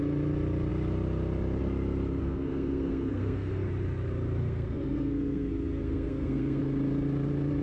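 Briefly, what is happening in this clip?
A motor vehicle's engine driving up a hill grade, heard close up. Its pitch rises and dips again and again as it accelerates, eases off and changes gear.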